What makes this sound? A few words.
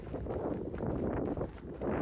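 wind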